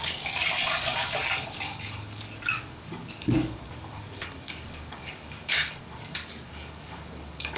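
Drain-cleaner liquid poured from a plastic bottle into a plastic measuring beaker, a trickling splash for about two seconds. Then a knock about three seconds in as the bottle is set down on the table, and a few light clicks and taps after that.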